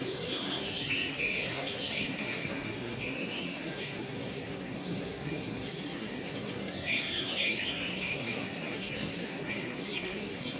Dawn chorus in the bog, south Estonia
eurasian bittern and other birds out in the bog